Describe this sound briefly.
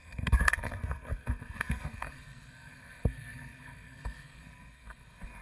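Wind buffeting the microphone of a camera carried in paragliding flight.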